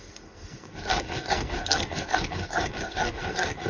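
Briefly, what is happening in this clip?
Stone roller rocked back and forth on a flat grinding stone (sil-nora), crushing mustard and poppy seeds into paste.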